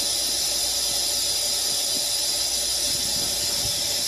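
Cold water running steadily from a sink tap down the drain, a continuous hiss, flushing acid drain cleaner out of the trap.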